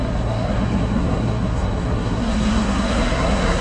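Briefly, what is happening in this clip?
Tractor engine running steady, driving a PTO sawmill.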